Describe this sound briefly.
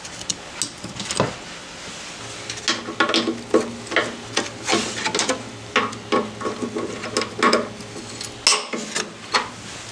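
Small metal brake parts clicking and tapping as they are handled and fitted into a motorcycle brake master cylinder by hand.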